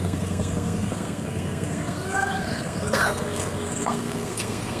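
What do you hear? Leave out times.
Low, steady drone of a distant formation of Bell 212 and Bell 412 helicopters, with birds chirping and a few sharp clicks over it.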